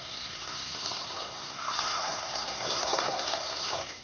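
Water poured in a thin stream from a glass into a pot of frying potato and bitter gourd, splashing onto the vegetables. The pour grows louder in the second half and tails off near the end.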